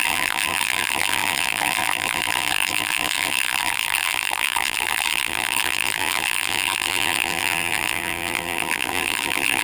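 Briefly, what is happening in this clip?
Kawasaki KFX700 ATV's V-twin engine running at road speed.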